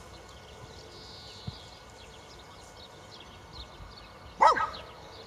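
A dog barks once, loud and sharp, about four and a half seconds in, over a faint steady background.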